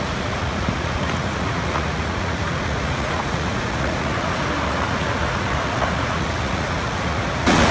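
Steady rush of the Clarks Fork river running high and white with spring snowmelt. Near the end it jumps suddenly louder as a closer recording of the rapids cuts in.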